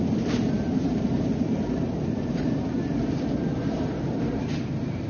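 Shopping cart rolling over a tiled store floor: a steady rattling rumble with a few faint clicks.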